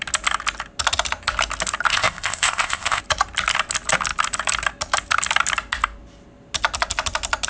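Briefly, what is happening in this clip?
Typing on a Fantech Maxfit87 MK856 TKL mechanical keyboard fitted with blue switches: a few faint clicks.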